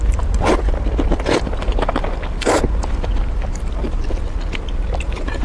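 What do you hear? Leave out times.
Close-miked eating of wide flat noodles in chili oil: slurping and chewing.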